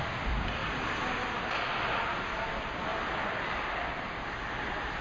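Ice hockey rink sound: skates scraping across the ice and sticks on the puck as a steady hiss, with one sharp crack about one and a half seconds in.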